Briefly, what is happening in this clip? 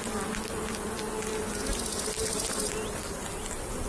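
Baby hedgehogs crunching hard food.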